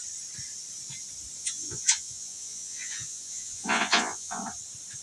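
Light clicks and knocks of a hand working a Dome DC 3038 double cassette deck's front panel as its power is switched off, over a steady faint hiss. There is a sharp click about two seconds in and a short cluster of knocks about four seconds in.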